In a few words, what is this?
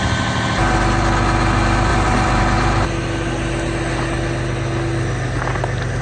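excavator engine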